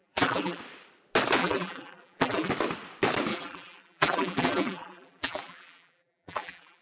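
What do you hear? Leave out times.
Rifle fire from M4-type 5.56 mm carbines on a firing range.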